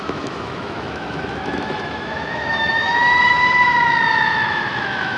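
Emergency-vehicle siren wailing slowly up and down, loudest about three and a half seconds in, over a steady hiss of city street traffic.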